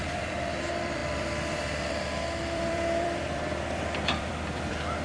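Excavator's diesel engine running steadily: a low hum with a faint steady tone above it. A short sharp knock comes about four seconds in.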